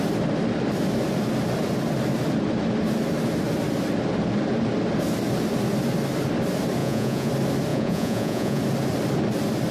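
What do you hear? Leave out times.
Automatic marble spraying machine running: a loud, steady mechanical rush of the spray booth and roller conveyor, with a low hum under it.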